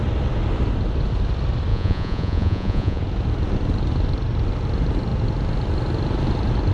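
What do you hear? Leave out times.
Steady low wind rumble and road noise from a motorcycle riding at speed.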